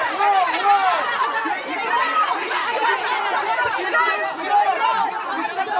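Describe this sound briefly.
A group of people shouting and yelling over one another at once, a continuous jumble of overlapping voices with no clear words, during a shoving scuffle.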